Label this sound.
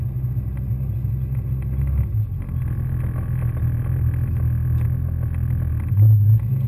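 jet ski engine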